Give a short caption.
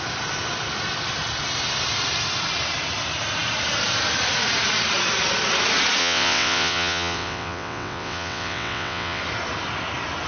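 Jet-turbine-powered radio-controlled scale Lama helicopter (Vario) in flight: a steady turbine whine mixed with rotor noise.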